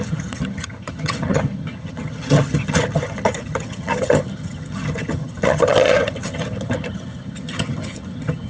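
Puppies' paws pattering and scuffing on gravelly dirt, with scattered small clicks and a louder scuffling noise about five and a half seconds in.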